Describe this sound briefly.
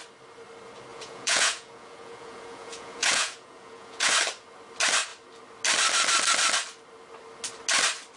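Airsoft gun firing plastic BBs into a gel target.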